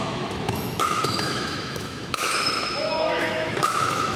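Sharp hollow knocks of pickleball paddles striking plastic balls, several in a few seconds, echoing in a large gym hall.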